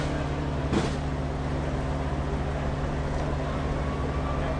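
A vehicle engine idling steadily, with two sharp knocks about a second apart near the start.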